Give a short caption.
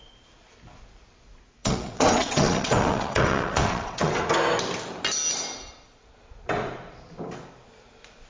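Hammer blows knocking old cement out of a shower wall around the valve.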